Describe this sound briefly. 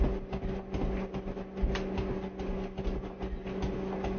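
Steady low hum of a running household appliance, with scattered faint thumps and rustles from movement.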